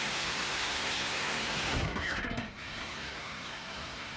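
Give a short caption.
Launcher E-1 3D-printed, regeneratively cooled liquid-oxygen/kerosene rocket engine firing at full thrust.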